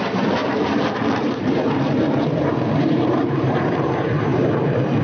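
USAF F-16C fighter jet engine running at display power as the jet manoeuvres overhead: loud, steady jet noise that grows stronger toward the end.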